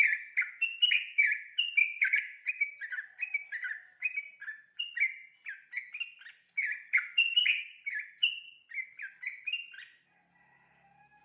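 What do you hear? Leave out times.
Female yellow-vented bulbul (trucukan) calling in long runs of rapid, chattering chirps. There are four bouts with short pauses between them.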